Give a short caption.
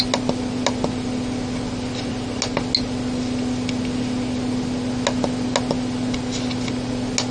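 Sharp clicks and short ticks from a GQ GMC-500 Geiger counter as its menu buttons are pressed, some coming in quick runs of two or three. A steady low hum runs underneath.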